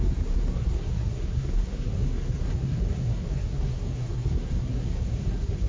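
Steady low rumble of a car driving slowly, engine and road noise picked up inside the cabin by a dashcam microphone.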